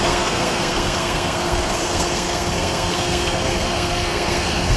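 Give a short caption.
Wind buffeting the microphone over a steady low hum.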